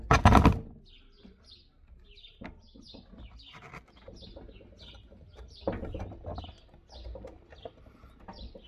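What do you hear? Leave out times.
Meat grinder crushing hard lollipop candy: a steady mechanical whir.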